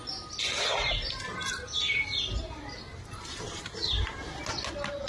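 Birds chirping faintly, with the rustle of potting mix being sprinkled by hand over a plastic pot and a quick run of sharp clicks near the end.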